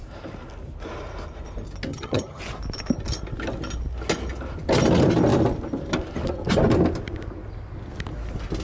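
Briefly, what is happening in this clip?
Irregular metallic clanks, knocks and rattles of a lawn-tractor lift being worked under the rear wheels of a Husqvarna LT130 lawn tractor.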